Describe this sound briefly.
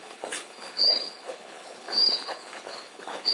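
Woodland birdsong.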